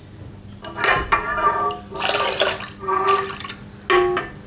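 Warm yeast water poured from a glass bowl into a stainless steel stand-mixer bowl, splashing in several separate gushes that set the steel bowl ringing. About four seconds in there is a sharp clink with a short ring as the glass bowl knocks the metal bowl's rim.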